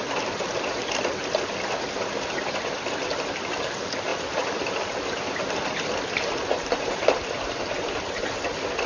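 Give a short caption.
Steady rain falling, a continuous even patter with a few louder single drop taps standing out now and then.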